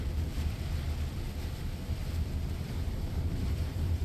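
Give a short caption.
Steady low drone of a heavy truck's diesel engine and tyres on a wet road, heard from inside the cab while cruising.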